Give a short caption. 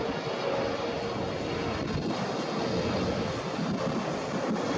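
Jet airliner on its landing approach, engines making a steady, loud rush with a held whine.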